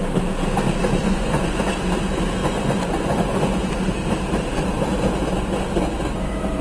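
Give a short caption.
Passenger train's coaches rolling past steadily on the rails, heard from inside a car beside the track.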